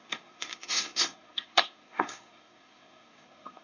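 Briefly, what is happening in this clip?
Light, sparse clicks and taps from hand-soldering the pins of a small surface-mount chip on a circuit board.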